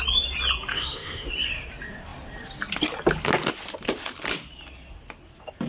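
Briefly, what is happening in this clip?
Aluminium parts of a Luxa Express stovetop moka pot clinking and knocking as they are handled.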